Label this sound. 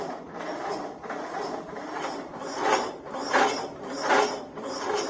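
starter motor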